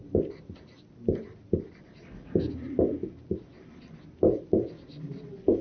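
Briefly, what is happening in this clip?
Marker pen writing on a whiteboard: a run of short, sharp strokes and taps at an uneven pace as letters are written.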